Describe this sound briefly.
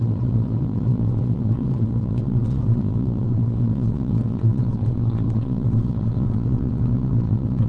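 Steady cabin noise inside an Airbus A330-200 airliner on descent: a low, even drone of engines and airflow.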